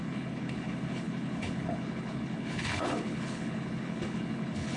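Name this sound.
knife chopping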